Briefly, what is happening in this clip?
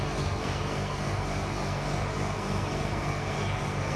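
Steady low drone of a distant engine, unchanging throughout.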